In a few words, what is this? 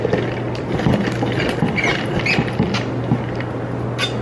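objects on counter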